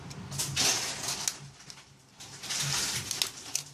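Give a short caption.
Short sharp clicks as the plastic clips of a Samsung Galaxy S Advance's inner back panel are pried loose.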